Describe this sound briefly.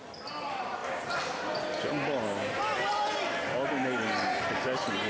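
Basketball bouncing on a hardwood gym floor, with voices and shouts echoing in the gym.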